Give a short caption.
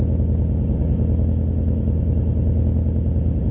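BMW E39 M5's 4.9-litre V8 idling steadily through a custom exhaust with quad tailpipes, a deep, even burble.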